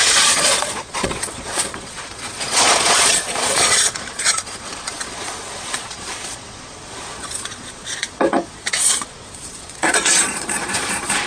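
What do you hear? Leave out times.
Metal clinks, rattles and sharp clicks of a folding titanium wood stove's panels being handled and fitted together.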